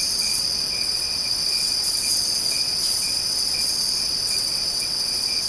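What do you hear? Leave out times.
Night insects calling in chorus.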